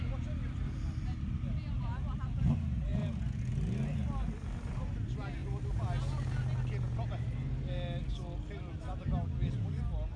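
Motorcycle engine running close by, blipped up and down a few times with a steadier stretch in the middle, over a crowd talking.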